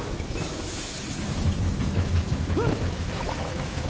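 Water spraying and pouring down from burst pipes, a steady rushing hiss like a heavy downpour.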